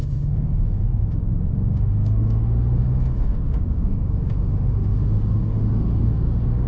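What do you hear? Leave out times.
2009 Audi S5's 4.2-litre V8 heard from inside the cabin.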